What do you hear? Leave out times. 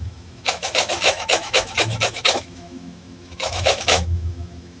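Lemon rind scraped against a handheld metal grater.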